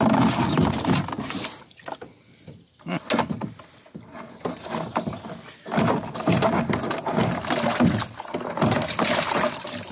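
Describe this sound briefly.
Wire-mesh fish trap rattling and clattering, its frame knocking against the boat as it is handled and emptied, in irregular clicks and thumps throughout.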